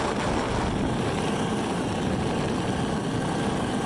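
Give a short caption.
Jet boat's 4.8 L LS V8 and Berkeley jet drive running steadily under way on the river, a continuous engine drone mixed with an even rushing noise.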